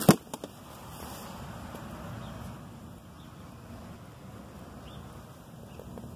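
Plastic seat of a small dirt bike pulled off its frame: a brief scrape ending in a sharp click as it comes free, then a smaller click, followed by faint outdoor background.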